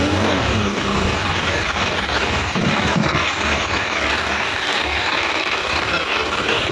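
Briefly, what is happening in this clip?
Sonalika DI-50 RX tractor's diesel engine running.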